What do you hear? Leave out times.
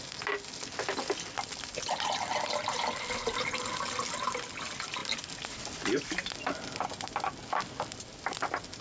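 Wood fire crackling and popping in an open hearth under a steady sizzle of chicken grilling above the flames.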